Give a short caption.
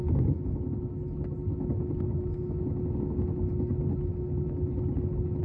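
Inside the cabin of an Airbus A320 taxiing.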